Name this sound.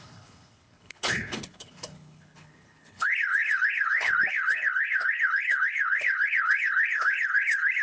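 car alarm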